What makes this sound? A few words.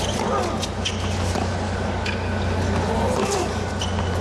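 tennis ball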